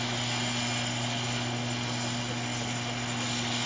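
Turbine-powered radio-controlled scale model Agusta A109 helicopter lifting into a low hover: the rotor's steady low hum with a thin, high, constant turbine whine above it.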